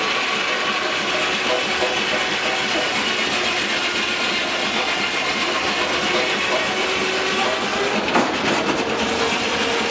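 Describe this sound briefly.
Steam-engine-driven circular sawmill at work: the big saw blade spins with a steady whine while a log is fed through it on the carriage.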